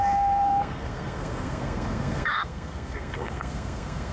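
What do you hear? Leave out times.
Police radio alert tone.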